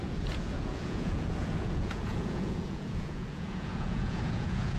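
Wind buffeting the microphone in a low, gusting rumble, with sea surf hissing underneath.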